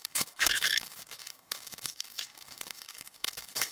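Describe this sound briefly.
Socket ratchet clicking in irregular runs, with small metal clinks, as connecting-rod cap bolts are run in on a crankshaft journal.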